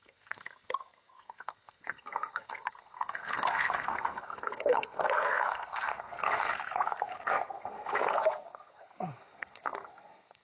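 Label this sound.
air bubbles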